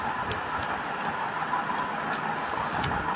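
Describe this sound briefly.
A hand squishing and mixing thick, wet pakora batter with mango pieces in a glass bowl.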